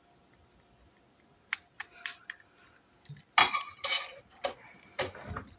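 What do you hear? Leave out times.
Small plastic clicks and taps as a screwdriver turns screws in a battery-powered toy train's plastic motor chassis.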